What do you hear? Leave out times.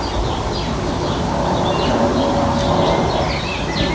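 Distant jet noise from a Boeing 737-800's CFM56-7B turbofans passing high overhead: a low, even rumble that slowly fades as the airliner moves away. Small birds chirp throughout.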